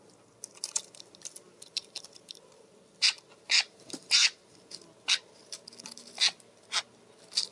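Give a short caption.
California scrub-jay pecking and hammering at food on a wooden log, a quick run of sharp taps.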